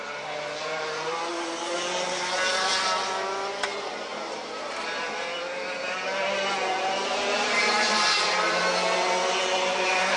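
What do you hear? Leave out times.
Several two-stroke Formula TKM kart engines revving, their pitch rising and falling again and again as the karts accelerate and lift off, several engines overlapping.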